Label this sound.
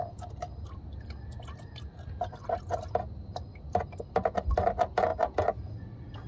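ratchet wrench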